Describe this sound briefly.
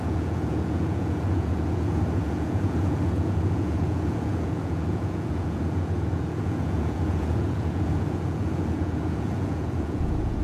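Car cabin noise while driving: a steady engine and road hum heard from inside the car.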